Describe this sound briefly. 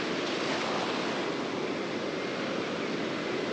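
Heavy ocean surf breaking and washing up the beach, swelling and easing several times.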